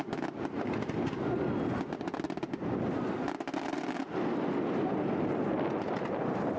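Daytime fireworks display: rapid volleys of small aerial bursts and firecracker reports, many sharp bangs in quick succession. About four seconds in the separate bangs thin out and a steadier, denser crackling din takes over.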